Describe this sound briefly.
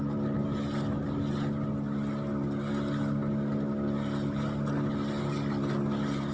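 Small boat's engine running at a steady speed under way, with water splashing along the hull.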